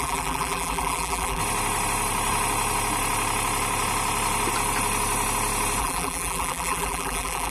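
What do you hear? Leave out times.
Eicher farm tractor's diesel engine running at a steady speed while its rear-mounted agriBULL backhoe digs soil, with a faint brief knock now and then.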